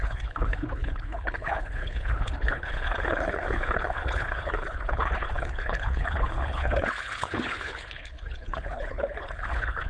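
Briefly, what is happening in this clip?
Gurgling, rushing water heard from an action camera held underwater in the sea.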